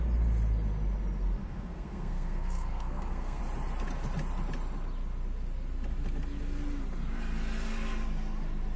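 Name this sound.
car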